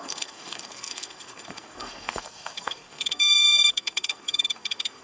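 A SOEKS radiation dosimeter beeps steadily for a moment a little over three seconds in, then chirps in rapid, irregular short beeps as it registers radiation at the rain downspout. Faint handling rustle comes before the beeping.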